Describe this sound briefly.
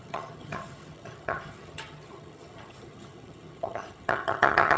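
Kitchen knife striking a cutting board as ingredients are cut: a few separate strokes.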